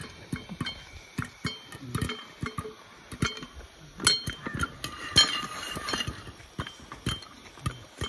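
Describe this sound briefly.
Popcorn kernels popping inside a lidded metal pot on a small camping gas stove: many sharp, irregular pops knocking against the pot and lid.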